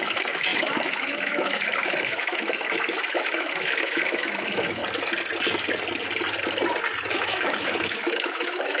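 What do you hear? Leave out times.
Water running and splashing steadily into a plastic tub while a water buffalo drinks from it with its muzzle in the water.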